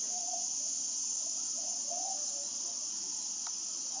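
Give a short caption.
A steady, high-pitched insect drone, with faint voices of people in the background.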